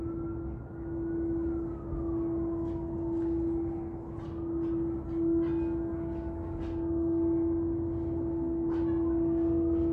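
Crystal singing bowls ringing: one steady low tone held throughout, swelling and fading in loudness, with fainter higher tones sliding up and down above it. More steady higher tones join about five and a half seconds in.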